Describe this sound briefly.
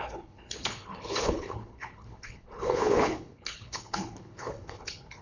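Two people eating close to the microphone: irregular chewing and slurping of noodles, in short bursts.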